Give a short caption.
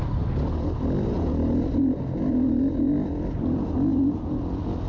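Enduro dirt bike engine revving up and down with the throttle as it is ridden hard. Short knocks and rattles from the bike come through now and then.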